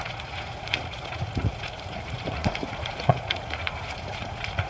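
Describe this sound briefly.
Underwater ambience picked up by a camera in its waterproof housing.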